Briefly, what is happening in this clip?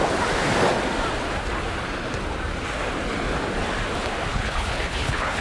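Mediterranean surf washing onto a sandy beach.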